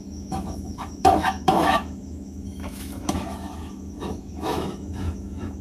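A plastic spatula scraping and knocking against a frying pan in a series of short strokes, the loudest two about a second and a half to one and a half seconds in.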